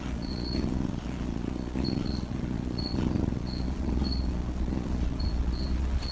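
Sphynx kitten purring softly, a low rumble that swells and fades with each breath. Faint short high chirps recur every second or so over it.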